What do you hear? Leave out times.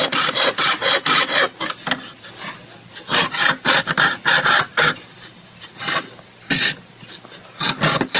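Jeweler's saw cutting copper sheet by hand on a wooden bench pin.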